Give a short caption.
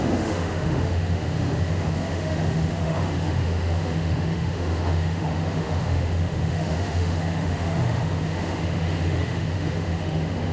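High-pressure water spraying in a car wash bay, rinsing soap off a car, over a steady low mechanical hum.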